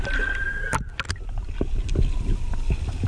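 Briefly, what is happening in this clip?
Underwater sound of a snorkeler swimming: water sloshing and gurgling, swelling and easing, with scattered clicks and a few faint falling tones.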